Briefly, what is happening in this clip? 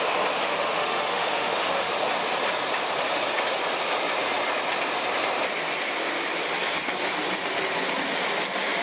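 JAD standard gauge toy trains running on three-rail metal track: a steady, loud running noise of electric motors and metal wheels on the rails.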